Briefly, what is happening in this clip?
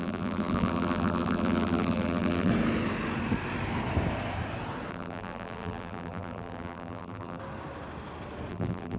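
Road traffic at a bus stop: lorries, cars and double-decker buses passing.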